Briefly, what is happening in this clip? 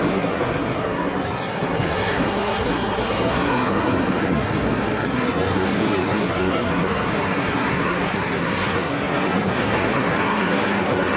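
Boeing 737-700's CFM56-7B turbofan engines running at taxi power as the airliner turns onto the runway to line up for takeoff.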